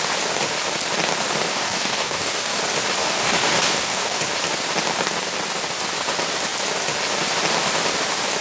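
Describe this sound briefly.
Steady rain falling, with scattered individual drops striking a surface.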